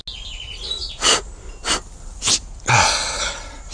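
A man sniffing and breathing hard through his nose several times in short bursts, then a longer, louder breath or cough about three seconds in.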